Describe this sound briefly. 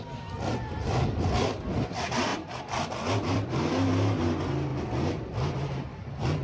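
Monster truck engine revving hard, rising and falling in pitch over and over.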